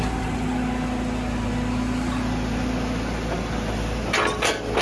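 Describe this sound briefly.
Tracked hydraulic excavator's diesel engine running steadily.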